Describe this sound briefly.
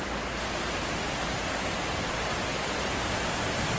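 River water rushing over rocky shoals and spilling through rapids: a steady rushing noise that grows slowly louder.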